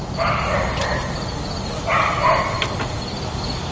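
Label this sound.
dog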